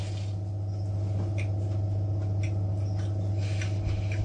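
Soft, scattered chewing sounds from a mouthful of sugar-coated fried doughnut, over a steady low hum.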